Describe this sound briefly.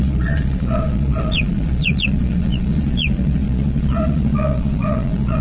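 Three-week-old chicks peeping over and over in short, high, falling chirps.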